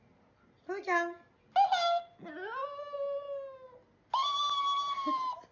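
Chihuahua howling in a string of drawn-out, high-pitched calls: two short ones, then a long call that rises and slowly falls, then a held steady note.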